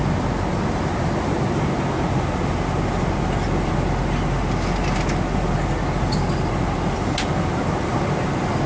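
Steady roar of a jet airliner's cabin in flight: engine and airflow noise with a deep hum, unchanging throughout. A few faint clicks come through in the second half.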